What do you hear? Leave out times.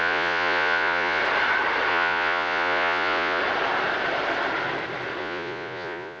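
Diesel locomotive hauling a train past.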